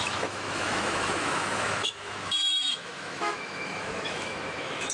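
Street traffic noise with a short vehicle horn toot about halfway through. A few sharp knocks, one just before the horn, fit the butcher's knife striking the wooden log block.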